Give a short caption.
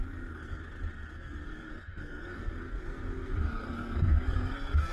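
Dirt bike engine revving up and down as the rider works the throttle and gears, its pitch rising and falling again and again, with heavy wind buffeting on the helmet camera's microphone.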